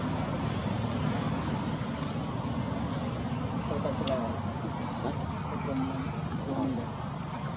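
Outdoor ambience: a steady low rumble under a continuous high insect drone. Brief faint wavering calls come about three and a half seconds in, with one sharp click just after.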